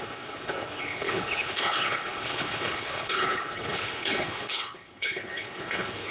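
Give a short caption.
Metal spoon scraping and clinking against a stainless-steel pot while stirring breadfruit pieces in masala, with a sizzle from the pot.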